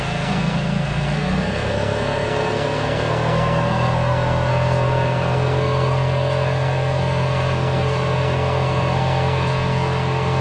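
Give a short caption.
Outboard motor on a small skiff running slowly.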